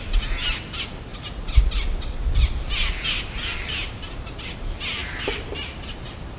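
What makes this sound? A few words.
bird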